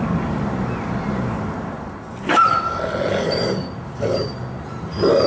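Wolf giving a sudden sharp yelp about halfway through, then a few shorter cries: the submissive wolf, lying on its back under a dominant packmate, crying out although it is not bitten.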